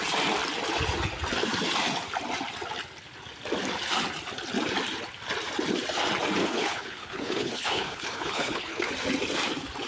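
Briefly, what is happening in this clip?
Water splashing and sloshing in repeated, irregular bursts as a man wades through a shallow pond and plunges a bamboo polo basket trap into the water.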